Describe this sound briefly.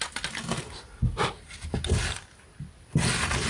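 Dry soil rubbed and pressed by hand onto the plastic tyres of a 1/32 scale model tractor: faint gritty scrapes and crunches in short separate bursts.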